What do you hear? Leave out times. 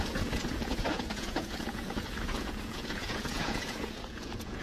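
Mountain bike ridden down a dirt trail: a steady rush of wind and tyre noise, with frequent rattles and knocks from the bike over bumps and roots.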